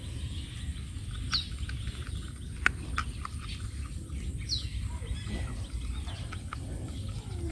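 Two short, falling bird chirps, about three seconds apart, over a steady low rumble, with a few scattered sharp clicks, the loudest about two and a half seconds in.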